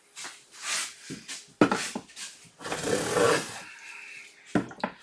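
Hand plane being pushed along the edge of a wooden board: a series of separate hissing strokes as it takes shavings, the longest about three seconds in.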